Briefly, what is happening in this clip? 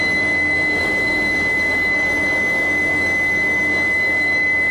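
Steady machinery noise at a steel mill's reheating furnace and billet roller table: a broad, even roar with a constant high-pitched whine running over it.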